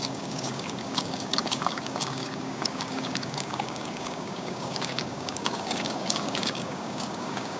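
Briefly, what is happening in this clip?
A dog chewing and gnawing on a chunk of raw green tripe: faint, irregular wet clicks and crunches of teeth working the tough tissue.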